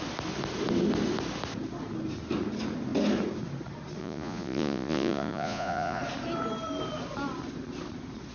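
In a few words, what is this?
rooster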